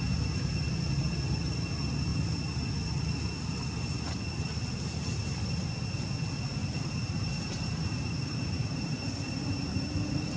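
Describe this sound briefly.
Steady low engine rumble of distant motor traffic.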